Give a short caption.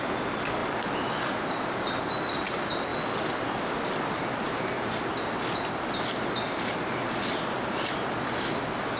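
Forest ambience: several birds sing repeated short, down-slurred phrases over a steady hiss.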